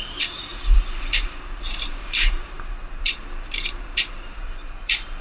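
Sharp, high metallic clicks and clinks, about ten at uneven intervals, each with a brief ring, like small metal parts tapping together.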